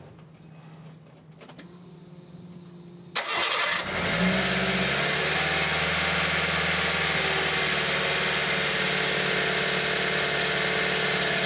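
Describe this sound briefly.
Subaru Sambar TV1's EN07 658 cc inline four-cylinder engine, with stock intake and exhaust, cold-starting from fully cold.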